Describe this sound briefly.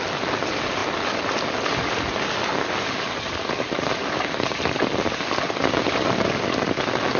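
Heavy rain falling steadily onto a flooded street, a continuous hiss of drops striking standing water.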